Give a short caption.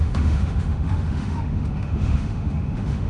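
Alexander Dennis Enviro350H bus engine pulling the bus along, heard from inside the passenger saloon as a steady low drone.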